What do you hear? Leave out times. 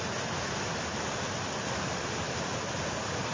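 Flash-flood torrent from a glacier burst, a surge of muddy water and debris rushing down a mountain river: a steady, unbroken rush of water.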